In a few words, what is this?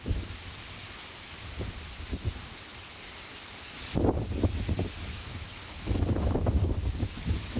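wind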